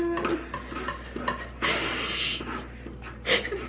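Paintbrushes and a palette knife scraping and rubbing acrylic paint on canvas boards, with a longer scrape about two seconds in.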